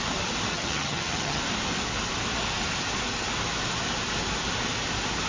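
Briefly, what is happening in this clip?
Steady cabin noise inside a McDonnell Douglas MD-80 airliner descending on approach: rushing airflow over the fuselage mixed with the hum of its rear-mounted Pratt & Whitney JT8D turbofan engines, heard from a window seat.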